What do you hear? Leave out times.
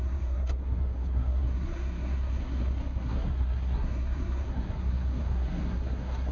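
Boat's outboard motor running steadily under a constant low rumble, with the rushing wash of fast river water around the hull.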